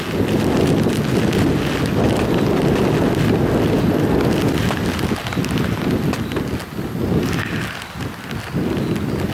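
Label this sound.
wind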